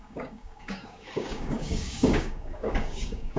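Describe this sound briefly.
Someone puffing on a 1950s Kaywoodie briar pipe.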